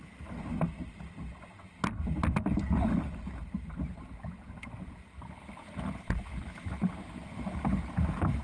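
Kayak moving through shallow surf: a low wash of water sloshing around the hull. Sharp knocks on the kayak break in, a quick cluster about two seconds in and single ones later.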